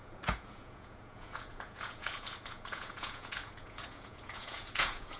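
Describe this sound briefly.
Foil wrapper of a football trading-card pack crinkling and tearing as it is opened by hand.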